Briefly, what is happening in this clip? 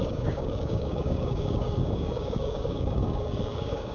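Sur-Ron Light Bee X electric dirt bike's motor and drivetrain whining under way.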